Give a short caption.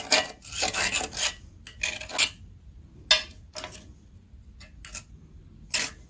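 Irregular scraping and rubbing inside the cast-iron engine block as the old rubber O-ring of the wet cylinder sleeve is picked and worked out of its seat, in short uneven strokes.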